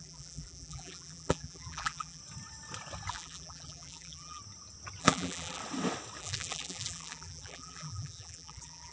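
Shallow muddy ditch water sloshing and splashing softly as people grope by hand along the bottom and banks for fish. A sharp knock a little past halfway is the loudest sound, followed by a brief burst of splashing.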